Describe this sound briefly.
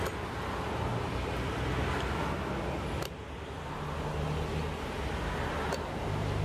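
Steady running noise of a machine or engine.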